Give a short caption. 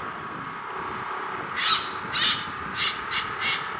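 Pied hornbill calling.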